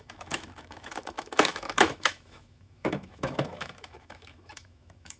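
Hands unpacking a vinyl figure from its box and plastic packaging: a quick, irregular run of clicks, knocks and rustles, loudest about two seconds in and again about three seconds in.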